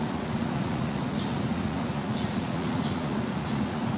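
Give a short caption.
Small birds chirping.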